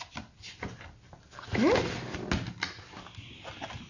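Thick paper pages and card flaps of a picture book being handled and a page turned: soft rustles with a few light clicks.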